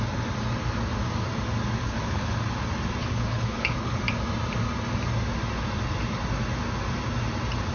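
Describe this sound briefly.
A steady low mechanical hum, with a few faint clicks of a wooden spatula against a frying pan where egg with shrimp is cooking.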